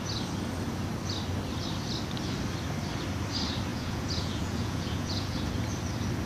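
A bird chirping faintly and repeatedly: short, high, falling notes about once or twice a second, over a steady low background hum.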